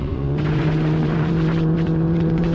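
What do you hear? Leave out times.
Yamaha FZ-09's three-cylinder engine running on the move.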